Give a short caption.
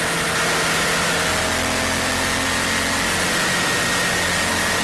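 Honda Varadero's V-twin engine pulling steadily at cruising revs, mixed with heavy wind rush over a helmet-mounted microphone.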